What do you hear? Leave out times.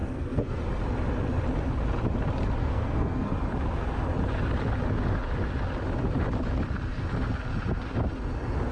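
Wind buffeting the microphone of a GoPro Hero 8 on a moving mountain bike, mixed with tyre-on-dirt noise and scattered clicks and rattles from the bike.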